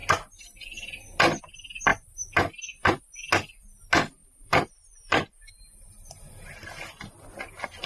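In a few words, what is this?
wood chopping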